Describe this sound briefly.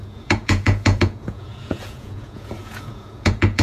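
A spatula knocking and scraping against a mixing bowl while thick cake batter is scraped out into a slow cooker crock.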